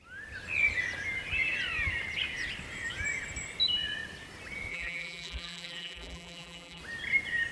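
Several songbirds singing and calling over one another: many short whistles and chirps, some sliding up or down in pitch, starting after a moment of silence under half a second in.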